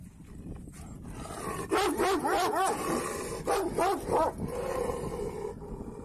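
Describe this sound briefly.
Kangal dogs growling and snarling at each other.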